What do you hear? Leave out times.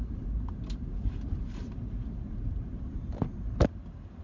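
Road and engine noise inside a moving truck's cabin.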